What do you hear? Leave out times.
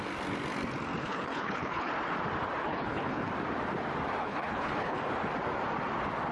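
Airbus A321 jet engines during the landing rollout: a loud, steady rushing roar that holds at much the same level throughout.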